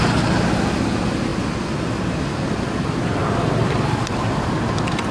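Steady rumbling outdoor background noise, with a few faint short clicks about four and a half seconds in.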